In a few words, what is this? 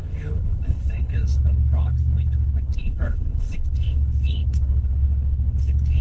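car interior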